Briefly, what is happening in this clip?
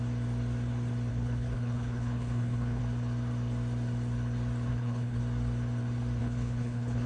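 Steady low mains hum over a faint hiss, with no other sounds.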